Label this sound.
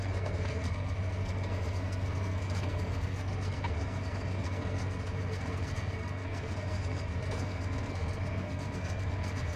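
tractor engine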